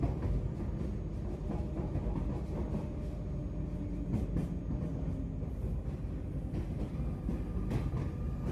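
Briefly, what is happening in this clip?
Cabin noise of a Z20500 double-deck electric train running on the line: a steady rumble of wheels on rail with a low hum.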